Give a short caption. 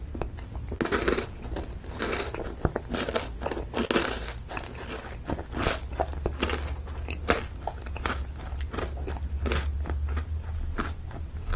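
Close-miked eating of Baskin-Robbins ice cream: wet mouth and chewing sounds with many small crackles and crunches from the bits mixed into the ice cream.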